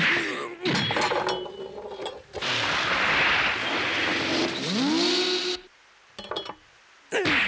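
Sharp impacts, then a motorcycle engine running hard for about three seconds, its pitch climbing near the end. A short metallic clatter follows, a kitchen knife dropping onto a wooden floor.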